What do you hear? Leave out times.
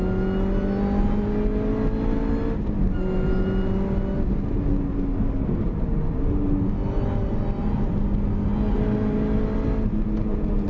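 R53 Mini Cooper S's supercharged 1.6-litre four-cylinder engine under hard acceleration, heard from inside the cabin: revs climb and drop back at each upshift several times.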